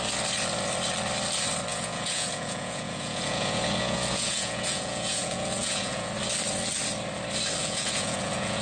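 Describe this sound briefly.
Backpack brush cutter engine running at high revs, its pitch wavering up and down as the cutting head swings through tall cogon grass. Frequent sharp crackles and snaps come from the head striking the stems.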